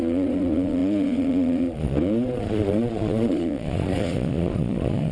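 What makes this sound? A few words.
motocross bike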